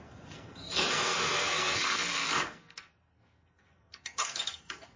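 Cordless drill running under load for about a second and a half, boring through the heavy double-layered sheet steel of a school bus body panel, then stopping. A few sharp clicks and light metallic rattles follow near the end.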